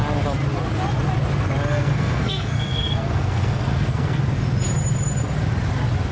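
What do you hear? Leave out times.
Busy market street ambience: people talking among themselves, with motorbike engines running and a steady low hum throughout.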